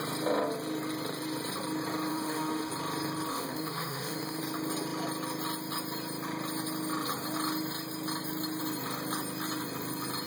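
Engine of an excavator fitted with a large auger drill, running steadily with a constant hum.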